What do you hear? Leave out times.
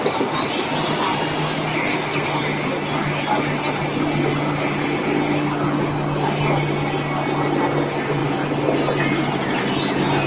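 An engine idling with a steady low drone, while birds chirp now and then.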